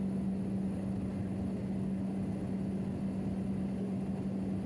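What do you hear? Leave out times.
Propeller-driven floatplane in level flight, heard from inside the cabin: a loud, steady engine and propeller drone with a constant low hum.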